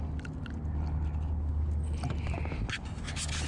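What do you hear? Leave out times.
Scraping and clicking handling noises as a small redfish is unhooked by hand in a kayak.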